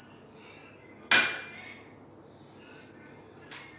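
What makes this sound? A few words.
fork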